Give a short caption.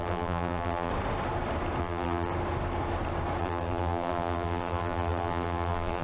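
DeLorean DMC-12's 2.85-litre PRV V6 through a stainless free-flow exhaust, heard from inside the cabin.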